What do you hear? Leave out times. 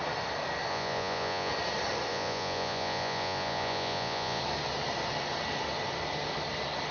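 Jet airliner's turbofan engines running: a steady rush of engine noise with a high whine held at nearly one pitch.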